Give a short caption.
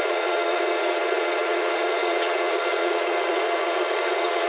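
Steady mechanical whine with a hiss underneath, several fixed pitches holding without change throughout.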